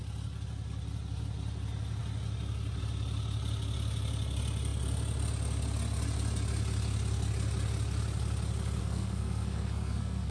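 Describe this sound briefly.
Straight-piped 6.7 L Cummins inline-six turbodiesel of a 5th-gen Ram pickup running with a low, steady drone.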